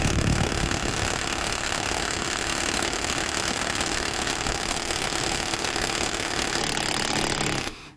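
Parkside PASSK C4 20V cordless impact wrench hammering steadily at full power on a car wheel bolt torqued to 150 Nm, trying to break it loose. It runs continuously for about eight seconds and stops suddenly near the end.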